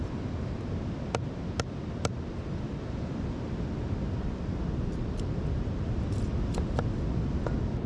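A steady rush of surf and wind, with a few sharp clicks of a knife splitting bamboo into thin toothpicks, three close together about one and a half seconds in and fainter ones later.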